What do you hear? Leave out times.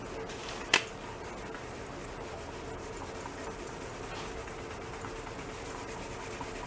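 Scouring pad scrubbing the painted motorcycle fuel tank, rubbing off black spray paint over the original red.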